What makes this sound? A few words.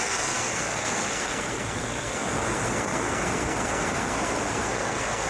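ocean waves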